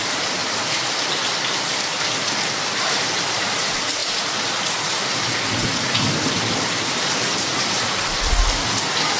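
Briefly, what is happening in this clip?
Steady rain falling on a clay tile roof: an even hiss with many scattered individual drop ticks.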